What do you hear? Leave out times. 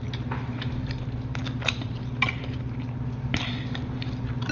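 A person chewing fried chicken wings and a fried biscuit, with scattered short crunches and clicks.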